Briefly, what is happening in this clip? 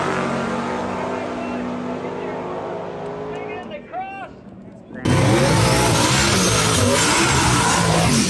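Drag race cars launching hard off the starting line and pulling away down the strip.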